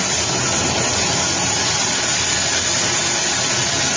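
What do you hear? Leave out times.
Oxy-fuel rosebud heating torch burning with a steady hiss, its flame held on a steel exhaust pipe to heat it red hot for bending.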